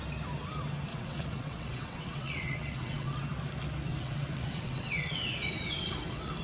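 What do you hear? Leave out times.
Birds chirping.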